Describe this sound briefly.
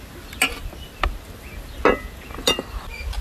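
Metal serving utensils clinking and knocking against ceramic plates and a metal roasting tray as roast lamb and potatoes are served: a dozen or so sharp clicks scattered through.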